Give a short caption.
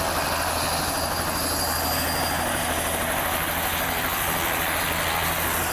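Light turbine helicopter running on the ground after landing, rotor turning: a steady, fast low rotor beat under a high, steady turbine whine.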